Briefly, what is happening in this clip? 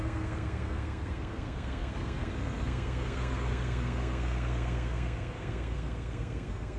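Zetor tractor diesel engines running steadily as tractors drive past one after another, a heavy low engine drone.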